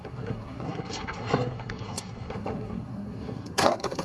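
Christmas ball ornaments clicking and knocking against one another and the lantern as they are pushed into a glass lantern. The clicks come irregularly, with a louder knock near the end.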